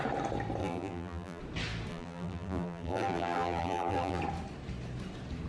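A child slurping the last of a little water through a straw at the bottom of a glass jar, sucking air and liquid together in gurgling bursts: one at the start, a longer one about three seconds in, and another at the end. The gurgle comes from the jar being nearly empty.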